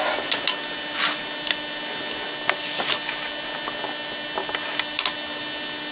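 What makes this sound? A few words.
electrical hum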